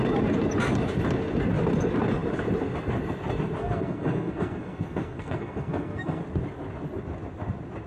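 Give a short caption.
Passenger coaches of a steam-hauled train rolling past, their wheels clacking over the rail joints.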